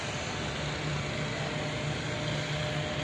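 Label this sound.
engine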